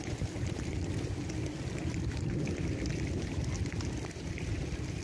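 Wind buffeting the microphone, a fluctuating low rumble, with scattered faint ticks over it.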